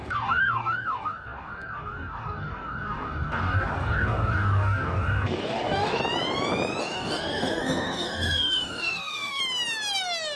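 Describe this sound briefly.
Police vehicle siren.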